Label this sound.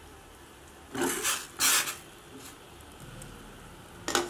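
pot lid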